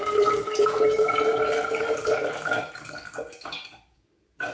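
Water poured from a glass beaker into a tall glass measuring cylinder: a trickling splash with a steady hollow ringing tone from the cylinder's air column. After a brief break about three and a half seconds in, the ringing comes back higher in pitch as the cylinder fills.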